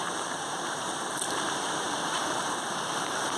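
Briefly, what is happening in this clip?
Steady rush of running water from a small waterfall and its rock pools, with a few faint ticks.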